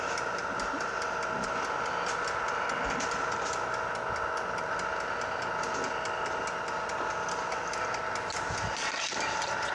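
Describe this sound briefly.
Steady faint kitchen hum holding several constant tones.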